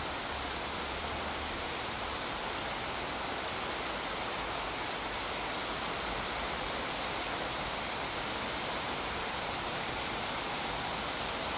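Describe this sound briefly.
Steady rush of a fast-flowing stream running beside the boardwalk, an even hiss of water with no let-up. A low rumble comes and goes beneath it.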